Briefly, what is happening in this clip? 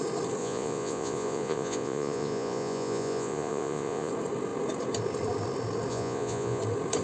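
A steel spatula scraping and clicking against a frying pan as food is stirred, over a steady low hum.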